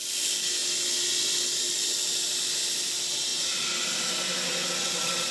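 Belt grinder grinding down weld beads on a mild steel forging die: abrasive belt on steel, a steady loud grinding noise with a motor hum underneath, setting in abruptly at the start.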